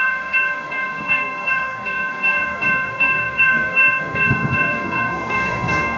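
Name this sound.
crossing bell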